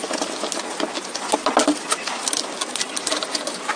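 Small metallic clicks and light rattling as parts on the gear head of a cordless angle grinder are handled, with a short burst of louder clicks near the middle.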